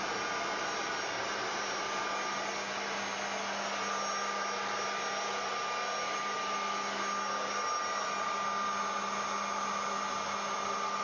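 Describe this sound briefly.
Mehta LX-1325 CNC router's spindle motor spinning up from a stop.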